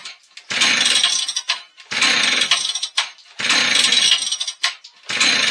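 Husqvarna chainsaw revved in repeated bursts of about a second each, roughly every second and a half, as it cuts with a dull chain.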